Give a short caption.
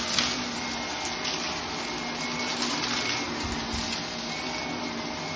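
Shark upright vacuum cleaner running over carpet.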